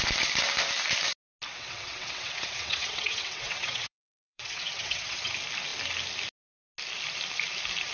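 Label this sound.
frying food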